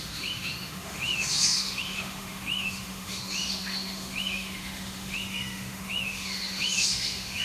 Kastre retirement centre, Estonia, birds in the park
starlings, birds, park, spring